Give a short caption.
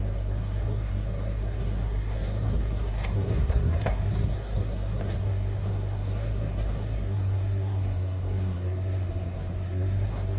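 Mini excavator's Kubota D902 three-cylinder diesel running steadily under hydraulic load while digging, with a low, even drone. Occasional short knocks come from the bucket working the soil.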